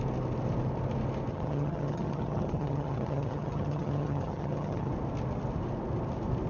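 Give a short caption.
Vauxhall Corsa driving on a wet road, heard from inside the cabin: a steady engine drone under a continuous hiss of tyres and road noise.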